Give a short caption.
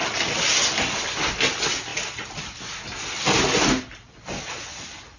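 Plastic tarp rustling and crinkling as it is picked up, shaken out and draped over a plastic arch.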